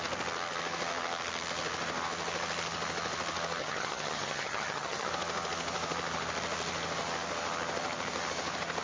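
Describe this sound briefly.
Bell 206-type turbine helicopter running on the pad with its two-blade rotor turning.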